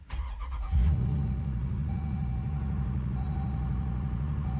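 The Dodge Durango SRT 392's 6.4-litre HEMI V8 being push-button started: the starter cranks briefly, the engine catches about a second in with a loud flare of revs, then settles into a steady, deep idle, heard from inside the cabin.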